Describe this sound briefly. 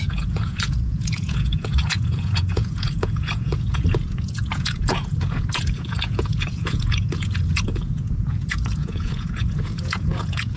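Close-up chewing and eating: many small, sharp mouth clicks and smacks scattered irregularly, over a steady low background noise.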